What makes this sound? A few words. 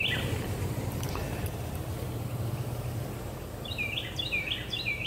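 bird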